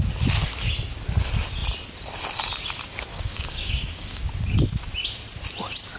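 Insects chirping in a steady, rapid, high-pitched pulse of several chirps a second, cricket-like, with low thumps of footsteps and handling as the phone is carried through the grass.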